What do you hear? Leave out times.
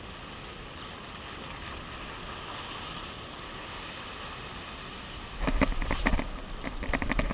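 Sea washing against rocks below, a steady soft hiss with a few faint clicks.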